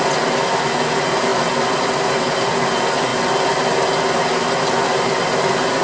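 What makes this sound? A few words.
machine hum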